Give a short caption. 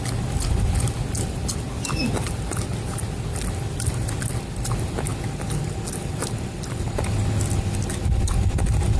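A beagle chewing food, a run of irregular crisp clicks and crunches.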